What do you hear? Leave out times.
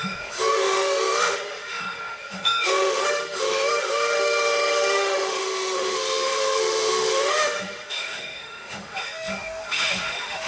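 Steam locomotive's chime whistle sounding a chord of several pitches: two short blasts.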